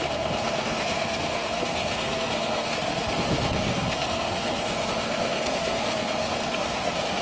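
Small vintage stationary engine running steadily. The sound cuts out abruptly for an instant near the end and comes back changed.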